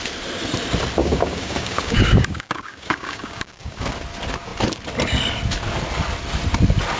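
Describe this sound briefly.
A person clambering down into an old mine tunnel: irregular rustling, scraping and knocks of movement over rock and vegetation, with handling noise from the carried camera.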